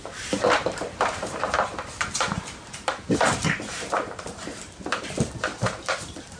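Raccoons calling in short, irregular bursts of chittering and squealing as they squabble at close quarters.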